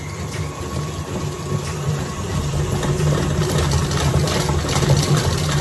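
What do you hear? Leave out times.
Electric stand mixer running, its paddle beating butter in a stainless steel bowl.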